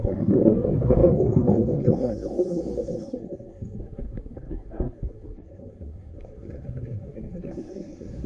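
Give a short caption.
Muffled underwater audio from a camera in a waterproof housing.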